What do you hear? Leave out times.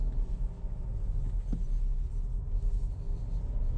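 A few clicks and knocks over near quiet.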